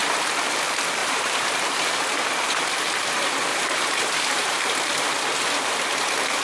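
Heavy rain falling steadily on a paved street, an even hiss of drops.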